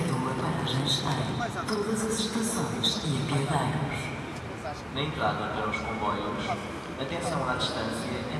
regular platform activity. waiting passengers talking, train arrives and departs on another platform, suitcase wheels rattle, phone conversations.
Lisbon, Portugal